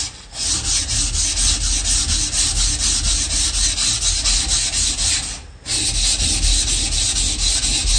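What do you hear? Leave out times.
A left-handed Ginsan stainless steel kitchen knife being stroked back and forth on a Shapton Kuromaku whetstone.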